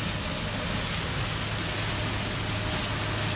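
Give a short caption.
John Deere 8820 combine with a 643 corn head harvesting standing corn.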